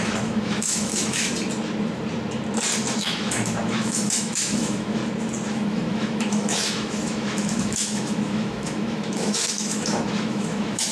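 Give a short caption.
Golgappas (pani puri) being eaten rapidly.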